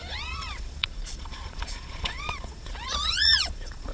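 Cat mewing: three short, high-pitched calls that rise and fall in pitch, the last the loudest, near the end.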